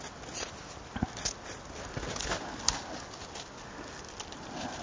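Siberian huskies chewing on shredded wood and nosing in the snow: faint, scattered crunches and clicks, with one sharper tick about three seconds in.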